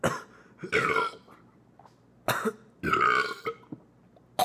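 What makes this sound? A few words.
burp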